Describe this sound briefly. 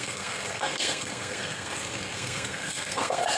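Metal utensils clinking and scraping against a wok and bowl as fried chicken pieces are added to stir-fried bell peppers, over a faint steady frying sizzle.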